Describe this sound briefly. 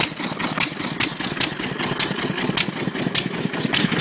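Mid-1920s Witte hopper-cooled single-cylinder gasoline engine running.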